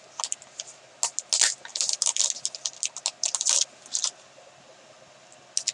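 A sheet of gold foil word stickers crackling and rustling in the hands as a small 'joy' sticker is peeled off its backing. It is a run of quick, crisp crackles that stops a little after three and a half seconds in.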